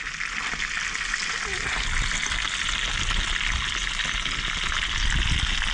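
Fish frying in hot oil: a steady, dense sizzle with fine crackling, which stops suddenly near the end.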